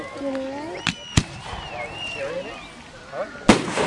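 Aerial fireworks shells bursting: three sharp bangs, two close together about a second in and a louder one near the end that trails off into a rumbling echo, with people talking in the background.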